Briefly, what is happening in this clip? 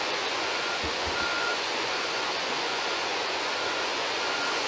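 Water pouring through the open spillway gates of the Afobaka Dam, a steady rush that slowly grows louder, as the surplus water of an overfull reservoir is released into the river.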